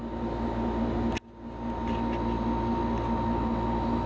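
Steady machine hum, fan-like, with a thin high whine held on one note; about one and a half seconds in it drops away abruptly and builds back up within half a second.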